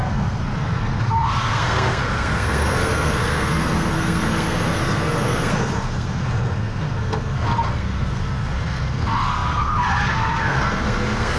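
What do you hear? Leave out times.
Race car's engine running hard, heard from inside the car on track, with tyres squealing in short stretches several times as it slides.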